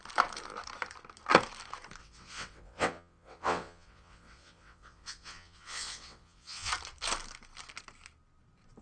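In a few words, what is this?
wrapper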